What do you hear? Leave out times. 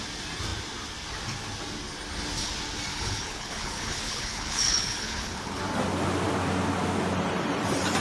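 Thermoforming vacuum packaging machines running in a production hall.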